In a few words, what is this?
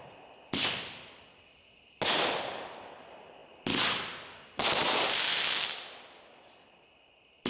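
firework cake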